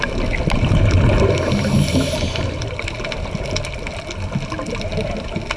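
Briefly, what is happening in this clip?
Muffled underwater water noise picked up by a camera below the surface.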